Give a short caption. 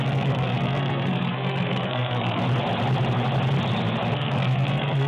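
Parrot AR.Drone 2.0 quadcopter's rotors buzzing steadily in flight: a constant low hum under an even rushing whir.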